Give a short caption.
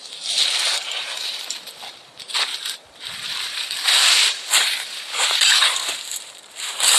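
Footsteps and movement through dry leaf litter, an irregular crunching and rustling.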